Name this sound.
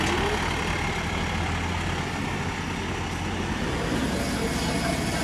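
fire engine siren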